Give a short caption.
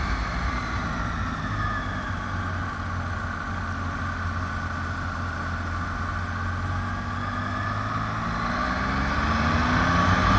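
Motorcycle engine running on a winding road.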